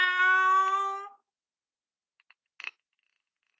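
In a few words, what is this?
meow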